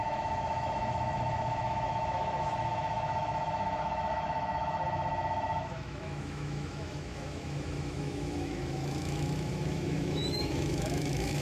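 A loud, steady buzzer tone sounds for about six seconds and cuts off suddenly. Then small go-kart engines start running and grow louder toward the end.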